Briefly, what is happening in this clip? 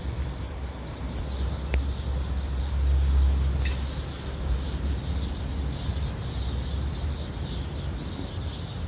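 Outdoor ambience dominated by a steady chorus of small birds chirping.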